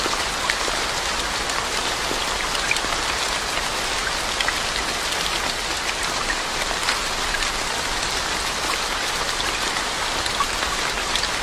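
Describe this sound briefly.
Steady rain falling onto a flooded road, drops splashing into the standing water, with scattered individual drop ticks.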